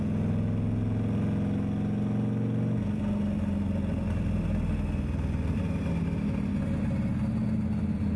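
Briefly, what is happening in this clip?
Turbocharged Harley-Davidson V-Rod V-twin running steadily at light throttle on a chassis dyno, held around 2,500 rpm in fifth gear while its fuel map is tuned.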